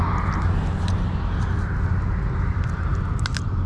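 Steady low rumble of road traffic, with a few faint clicks about three and a half seconds in.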